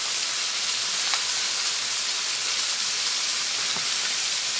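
Skin-on chicken breast sizzling steadily in hot fat in a frying pan, a continuous crackling hiss that cuts off abruptly near the end.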